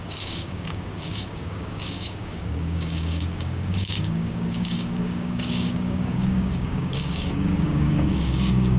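Wooden pencil being turned in a small handheld sharpener: short scraping strokes, roughly one a second, as the blade shaves the wood, with a sharper click about three and a half seconds in.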